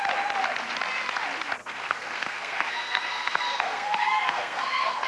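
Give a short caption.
Studio audience applauding steadily, with a few long whooping cheers rising over the clapping.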